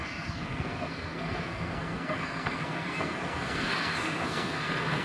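Vintage GWR coaches rolling slowly past on the rails, propelled by the 1897 Avonside 0-4-0 saddle tank No. 1340 'Trojan' at the rear; the sound grows steadily louder as the locomotive draws level near the end.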